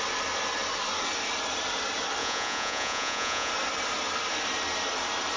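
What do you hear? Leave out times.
Handheld hair dryer running steadily, blowing air across wet acrylic pour paint on a canvas to spread it.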